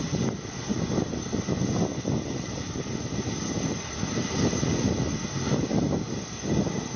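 A steam locomotive, a BR Standard 2MT 2-6-0, gives off a steady hiss of escaping steam, heard under a heavy, gusty wind rumble on the microphone.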